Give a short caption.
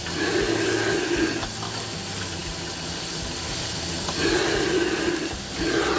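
Commercial wok station: the gas burner under a wok of greens blanching in boiling water, with a ladle stirring. It makes a steady rushing noise that swells in four surges.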